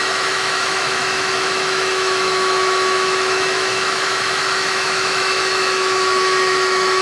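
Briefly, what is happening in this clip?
Shop vac running steadily, drawing air through a Dremel VRT1 vacuum-powered rotary tool that has a sanding drum fitted.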